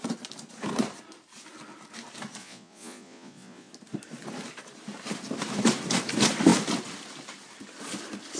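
A paper-wrapped cardboard parcel being torn open and handled: paper and cardboard rustling and crackling, with the loudest burst of tearing and crinkling about six to seven seconds in.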